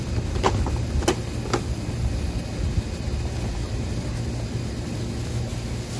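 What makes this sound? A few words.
plastic box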